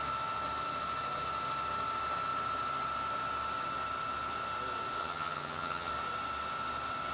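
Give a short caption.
Tsugami B018B-III Swiss-type CNC lathe running a dry-run cycle.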